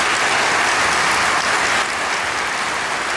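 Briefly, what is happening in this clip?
Audience applauding.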